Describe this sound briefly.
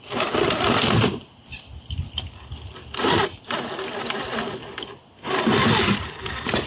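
RC scale crawler (Redcat Gen 8 with a Team Brood 16-turn 5-slot motor) driving in stop-start spurts: the motor and gears whirring while the tyres crunch over dry leaves and scrape on rock, with a few sharp knocks.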